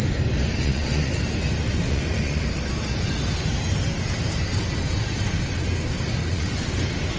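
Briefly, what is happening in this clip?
Double-stack intermodal container train rolling past at close range: a steady, deep rumble of the well cars' steel wheels on the rails.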